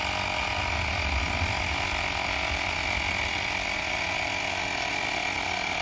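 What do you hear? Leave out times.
Xiaomi portable electric air compressor running, fairly loud, as it pumps a fully deflated motorcycle tyre up from zero toward 28 PSI. Its motor and pump give a steady buzzing drone with a high whine on top.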